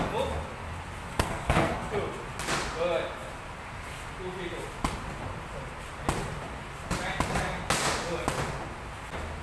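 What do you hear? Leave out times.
Boxing gloves smacking against focus mitts in quick combinations, sharp slaps that come in irregular bursts of two to four hits with short gaps between.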